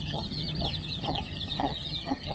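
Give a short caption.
A flock of chickens clucking while they feed, over a constant chorus of high, rapid chick peeping.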